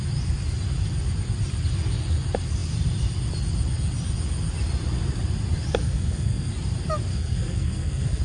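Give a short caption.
Outdoor ambience.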